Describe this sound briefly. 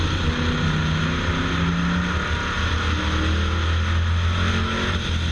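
Stock car racing engine heard from the car's hood-mounted GoPro, run hard around an oval.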